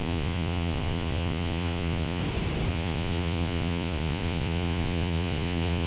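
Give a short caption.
Ocean surf.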